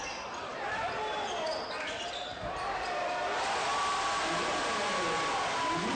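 Live sound of a basketball game in a gym: a basketball bouncing on the hardwood court under a hubbub of crowd and player voices echoing in the hall.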